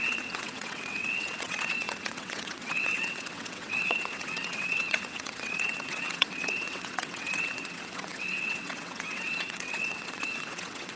Lunsford Corner, pond, Arkansas, USA - Spring Peepers (frogs) at Lunsford Pond
Recorded at 2 am at Lunsford Corner pond, near Lake Maumelle, central Arkansas, USA. Rain falling. The pond is about 10 feet from the microphones, which were mounted on a tree and left to record overnight. Excerpt from 14 hour recording. Microphones: Lom MikroUsi pair. Recorder: Sony A10.
23 February 2020, 02:00